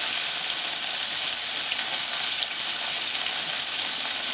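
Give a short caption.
Breaded pork cutlet (tonkatsu) deep-frying in a pot of hot oil: a steady sizzle of bubbling oil.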